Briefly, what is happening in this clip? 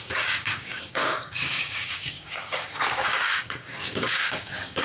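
Cardstock being folded along its score lines and smoothed flat by hand: an irregular run of short rustles and scrapes of card, with a few sharper clicks.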